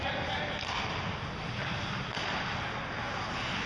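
Two sharp cracks of hockey sticks striking the puck, about a second and a half apart, each ringing out in the rink over steady background noise.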